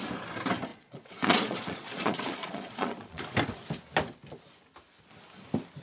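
Irregular wooden knocks, bumps and scrapes of a cedar patio table top being gripped and shifted by hand, with the sharpest knocks about a second in and again just before the end.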